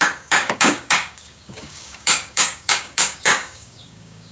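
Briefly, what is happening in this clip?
Hammer striking a wood chisel that chops a notch into the corner of a mitred wooden frame.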